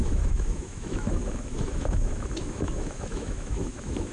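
Wind buffeting the microphone in a low, gusting rumble, easing after about a second, with footsteps crunching on a gravel bank.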